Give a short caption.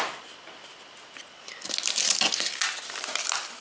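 Close handling noise from a carburetor diaphragm being picked up off a workbench.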